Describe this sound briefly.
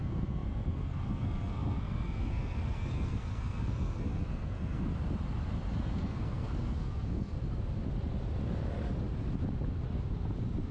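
Wind buffeting the microphone of a moving vehicle, over a steady rumble of road and traffic noise.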